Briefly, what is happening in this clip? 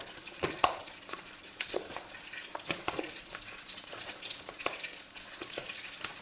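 Hands squishing and mixing chopped chicken mince, boiled macaroni and capsicum in a stainless steel bowl: irregular soft squelches and rustles with scattered sharper clicks.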